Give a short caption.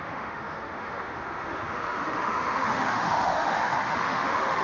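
Lisunov Li-2's twin Shvetsov ASh-62IR radial engines droning as the plane flies over.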